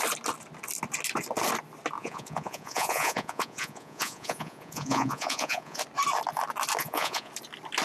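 Plastic blister packaging of a multi-pack of toy cars crackling and tearing as it is busted open by hand, a quick irregular run of crinkles, clicks and rustles with a sharp crack near the end.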